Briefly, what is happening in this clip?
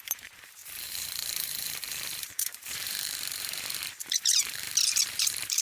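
Workshop handling of an early Ford steel torque tube and driveshaft.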